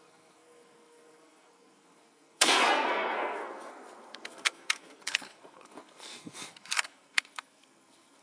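A single shot from a 1939 Japanese Type 99 Arisaka bolt-action rifle: one sharp report whose echo dies away over about a second and a half. A couple of seconds later comes a run of short metallic clicks as the rifle's bolt is worked.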